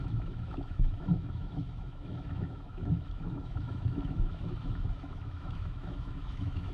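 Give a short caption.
Water rushing and slapping irregularly against the hull of a Hobie Tandem Island sailing kayak under way, with wind rumbling on the microphone.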